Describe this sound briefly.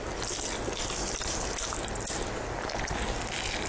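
Close-miked chewing and wet mouth sounds of a person eating rice and chicken gizzard curry by hand, with scattered small clicks and the squish of fingers mixing rice and curry on a steel plate.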